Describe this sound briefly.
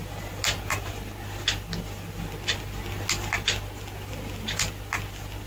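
About fifteen faint, sharp clicks at irregular intervals: the button on the WeCool S4 selfie stick's built-in LED light being pressed to cycle through its colours.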